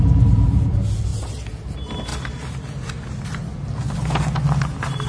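Sheets of paper being handled and turned, with a few short rustles over a low, steady hum.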